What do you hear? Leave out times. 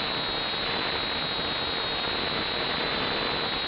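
Quadcopter's motors and propellers running steadily close to its own onboard camera: a constant whirring noise with a high whine that wavers slightly in pitch.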